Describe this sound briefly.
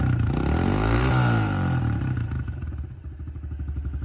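Honda CRF110F's small single-cylinder four-stroke engine running on its stock exhaust: a steady idle.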